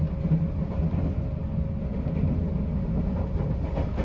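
Steady low rumble of a 381-series electric train car running, heard from inside the passenger car, with a faint steady hum above it and one brief knock about four seconds in.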